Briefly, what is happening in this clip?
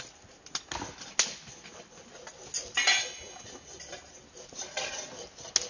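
Dry dead branches snapping and knocking together as firewood is broken up and stacked.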